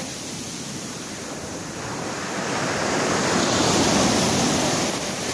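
Sea surf washing up the beach, a steady rush of water that swells as a wave comes in from about one and a half seconds in and eases off near the end.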